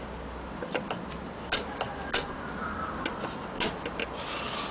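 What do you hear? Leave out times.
An antique French mantel clock being handled and turned on its base: a series of irregular sharp clicks and knocks.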